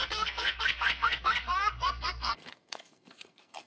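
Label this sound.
baby laughter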